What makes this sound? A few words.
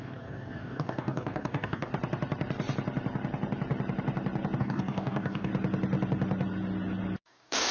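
gunfire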